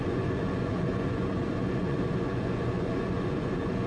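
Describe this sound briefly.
PDQ ProTouch touchless in-bay car wash running on a car in the bay: a steady, unchanging noise of its machinery, with a few faint steady tones over it.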